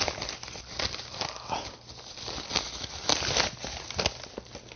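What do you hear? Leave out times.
Packaging crinkling and rustling as it is handled, in dense crackly bursts.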